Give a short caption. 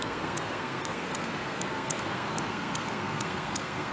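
Socorex automatic syringe being pumped over and over.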